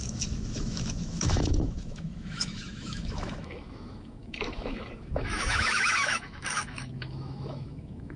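Knocking and scraping handling noise, with one loud thump about a second in and bursts of rustling and scraping a few seconds later.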